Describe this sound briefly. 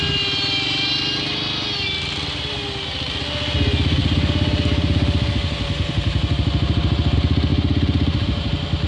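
Engine of a tracked off-road wheelchair running under load as it crawls through tall grass.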